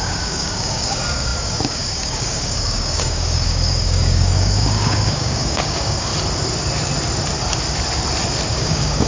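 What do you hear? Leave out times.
Steady high-pitched chirring of insects. Now and then a faint tick or rustle as plastic mulch film is handled.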